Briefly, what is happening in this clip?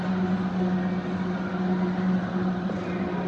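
Commercial countertop blender inside a clear sound enclosure, running steadily as it blends a strawberry protein shake with ice: a constant low motor hum.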